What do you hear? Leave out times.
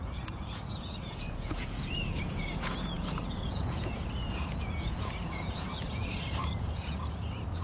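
A large flock of seabirds calling continuously, many short, overlapping cries, over a low rumble of wind on the microphone.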